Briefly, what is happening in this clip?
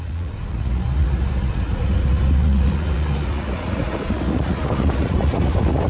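Car driving along a gravel road: a low engine and road rumble that grows louder.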